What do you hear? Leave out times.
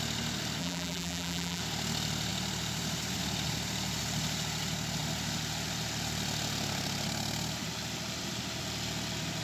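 John Deere 5050D tractor's three-cylinder diesel engine running steadily under load while it pulls a rotary tiller through flooded paddy mud.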